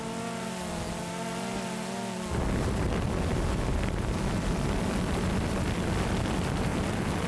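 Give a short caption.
Quadcopter drone's motors and propellers whining, the pitch wavering as the motors adjust.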